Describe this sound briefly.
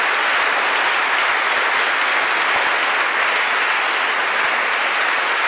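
Loud, steady applause from a large audience, many people clapping together without a break.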